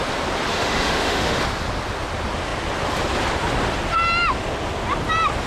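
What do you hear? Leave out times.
Surf washing onto a sandy beach, a steady rush that swells now and then, with wind buffeting the microphone.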